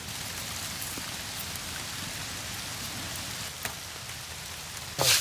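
Steady hiss of rain falling. Near the end, a stone roller starts scraping loudly back and forth over a wet stone grinding slab as seeds are ground.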